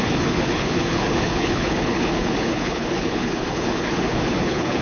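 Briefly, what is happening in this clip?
Steady rumbling rush of a ferry under way, heard from its open stern deck: the ship's engines and propellers churning up the wake.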